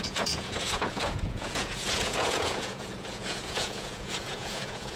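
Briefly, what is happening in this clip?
Art supplies and a large sheet of paper handled on a tabletop.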